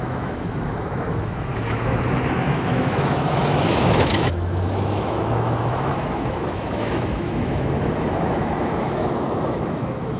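Toyota GR Yaris three-cylinder engine running hard as the car slides on loose gravel, heard trackside, with a steady rush of tyres churning and spraying gravel. A louder hiss of flung gravel builds to about four seconds in and cuts off suddenly.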